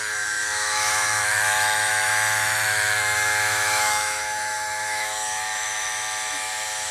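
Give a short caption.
Electric hair clippers running with a steady buzzing hum as they cut short hair.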